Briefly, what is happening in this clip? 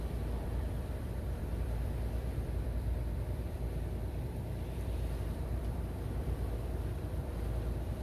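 Ferry running at cruising speed: a steady low engine drone with a faint even hum above it, over the rush of water along the hull.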